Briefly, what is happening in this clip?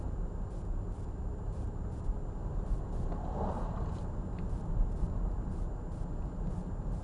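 Steady low rumble of road and engine noise inside a car driving along a street.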